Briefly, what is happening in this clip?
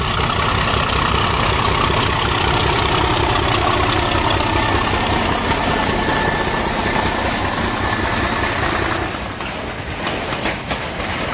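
English Electric Class 37 diesel locomotive's engine working steadily as it hauls a freight train past.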